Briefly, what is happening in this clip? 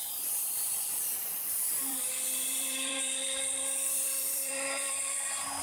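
High-Z CNC-Step router spindle whining steadily while its small end mill cuts the metal mold plate, with the tone shifting as the cut changes.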